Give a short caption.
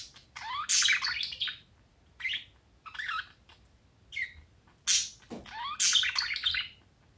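A bird chirping in a string of short, high calls and brief warbling phrases, with gaps between them.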